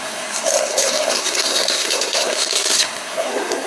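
Old adhesive sticker being peeled off a fabric cap brim: a quiet run of irregular crackles and ticks as the glue lets go, from about half a second in until about three seconds.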